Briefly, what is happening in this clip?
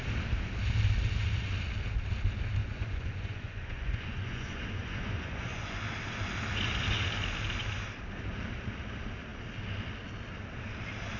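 Airflow in paraglider flight buffeting a GoPro's microphone.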